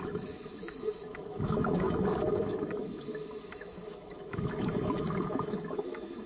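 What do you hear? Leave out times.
Scuba diver breathing through a regulator underwater.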